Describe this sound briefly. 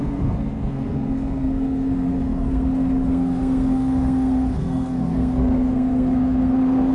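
Porsche 991.1 GT3's naturally aspirated 3.8-litre flat-six heard from inside the cabin under hard acceleration.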